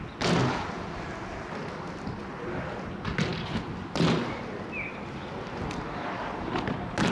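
BMX bike hopping on and off concrete banks: sharp clattering impacts of tyres and frame landing on concrete, one about half a second in, the loudest around halfway, and a quick cluster near the end. Tyres rolling on concrete in between.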